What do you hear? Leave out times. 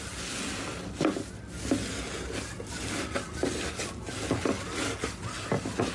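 Hands squeezing and kneading a thick fluffy slime: sticky squishing with many irregular crackling pops and clicks.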